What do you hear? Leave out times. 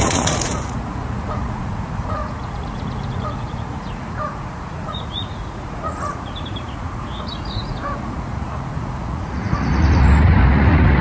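Birds chirping and calling at the lakeside, with short scattered calls over a low outdoor murmur.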